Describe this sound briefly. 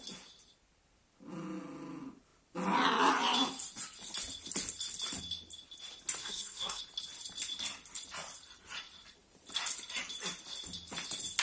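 Beagle puppy growling in play while tugging and biting at its leash.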